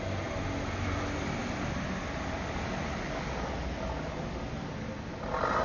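Daihatsu Gran Max pickup's 1.5-litre four-cylinder engine idling steadily through an aftermarket stainless steel SUOS muffler with twin tailpipe tips. A brief, louder, higher-pitched sound comes about five and a half seconds in.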